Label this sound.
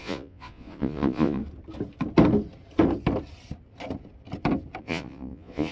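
wood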